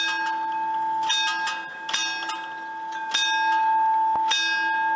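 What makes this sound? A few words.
level crossing bell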